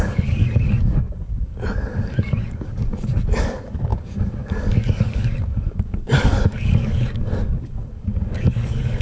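Wind rumbling on the microphone and water washing against a small boat's hull at sea. Short rushing gusts or splashes come several times, about every two seconds.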